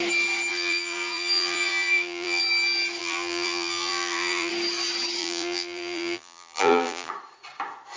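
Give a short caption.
Random orbital sander running on an old wooden drawer frame, sanding out ink stains.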